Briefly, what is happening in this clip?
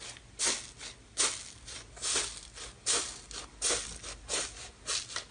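Slime with a dried, crispy crust being squeezed and broken with the fingers: a dense run of crackles and crinkles. After a brief cut, palms press again and again into a tray of crusted slime, each press giving a burst of crackling.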